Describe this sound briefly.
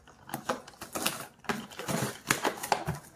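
Small cardboard product box being handled and opened by hand: a run of irregular light taps and clicks of card.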